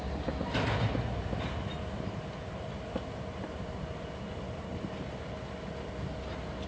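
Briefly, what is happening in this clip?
Canadian Pacific freight train moving slowly through a rail yard, with diesel locomotives running: a steady low rumble and hum.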